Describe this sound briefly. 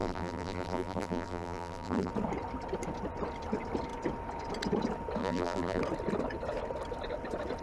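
Restaurant room tone with a steady tone near 1 kHz running throughout, and scattered light clicks of chopsticks against china plates while eating.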